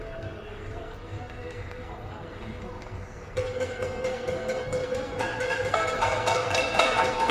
Rue Sleidan, Strasbourg, Frankreich - applause for the rescuers, doctors, nurses and others who care for those in need during the corona pandemic